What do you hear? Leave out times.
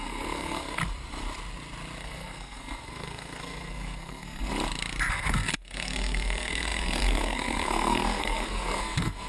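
Dirt bike engine running and revving up and down as it rides a rough bush track.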